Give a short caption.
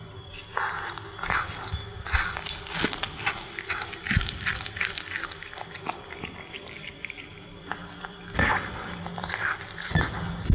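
A cat chewing and biting into a sausage in dough, with many small crunching and smacking strokes of the pastry.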